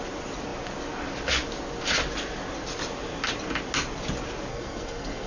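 Scattered light clicks and taps, about half a dozen spread over a few seconds, from a hex driver and small parts being handled while the rear shocks of an RC truck are taken off.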